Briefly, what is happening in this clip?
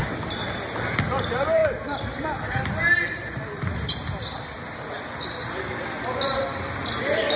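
Basketball game on a hardwood gym floor: the ball bouncing as it is dribbled, sneakers squeaking in short chirps, and players and spectators calling out across the hall.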